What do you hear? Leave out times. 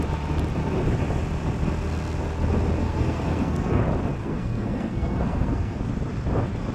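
Motorcycle engine running at a steady cruising speed, with wind rushing over the camera microphone.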